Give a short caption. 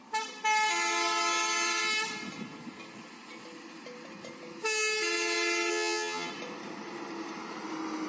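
TNSTC bus sounding its horn in two long blasts.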